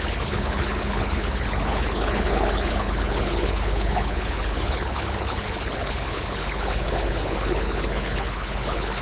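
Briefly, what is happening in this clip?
Water trickling and flowing steadily.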